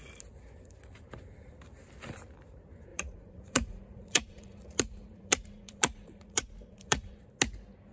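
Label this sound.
axe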